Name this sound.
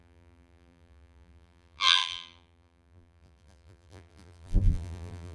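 parrot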